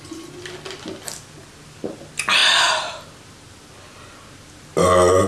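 A person's breathy exhale about two and a half seconds in, then a short, low-pitched voiced sound near the end.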